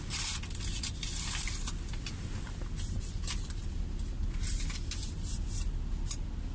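Low steady rumble inside the cabin of a car idling in stopped traffic, with scattered light ticks and patters of raindrops hitting the car. The drops come in a bunch from about half a second to one and a half seconds in, then more sparsely.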